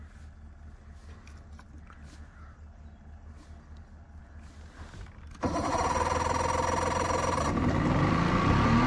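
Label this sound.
outboard motor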